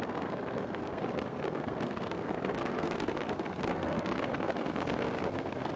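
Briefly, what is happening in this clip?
Wind rushing hard against the microphone of a moving motorcycle.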